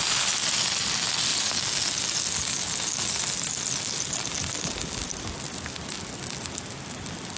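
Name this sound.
frying pan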